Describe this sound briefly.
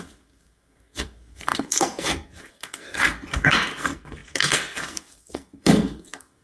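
Soft slime textured with kinetic sand being stretched, folded and pressed by hand, giving an irregular run of sticky clicks and crackles.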